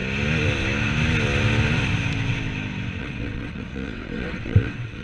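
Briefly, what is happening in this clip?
Motocross bike engine heard close-up from on the bike, revving hard and easing off over and over as it is ridden round the track.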